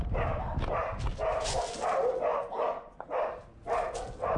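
A German Shepherd Dog making a run of short, breathy sounds close to the harness-mounted camera, with low rumbling from the harness and camera moving on its back.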